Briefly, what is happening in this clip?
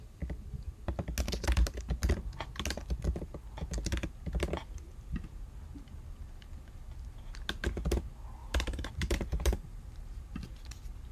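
Typing on a computer keyboard.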